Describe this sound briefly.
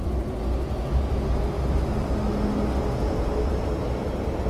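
Metro-Cammell M-Train electric multiple unit pulling out of the station. Its traction motors whine in several tones that climb steadily in pitch as it gathers speed, over the rumble of the wheels on the rails.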